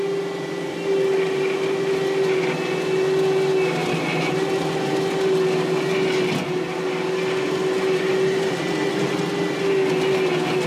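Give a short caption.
Diesel engine of a Caterpillar machine running steadily under load while it pushes snow with a 10-foot snow pusher, heard from inside the cab.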